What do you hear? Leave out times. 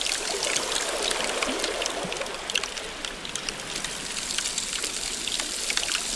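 Melting glacier ice heard through contact microphones buried in it.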